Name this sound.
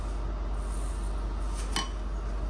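spoon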